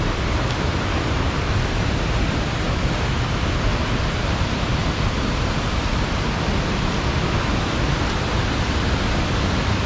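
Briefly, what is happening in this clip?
Steady rush of falling water from Linville Falls, an even, unbroken noise with a deep low rumble.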